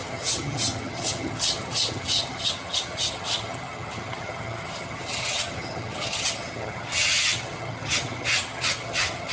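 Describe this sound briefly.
Feather Artist Club SS shavette blade scraping through lathered stubble.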